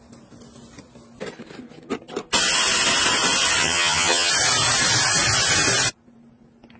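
Handheld hair dryer blowing, a loud steady rush of air that starts suddenly about two and a half seconds in and cuts off abruptly some three and a half seconds later. Before it there are a few light handling clicks.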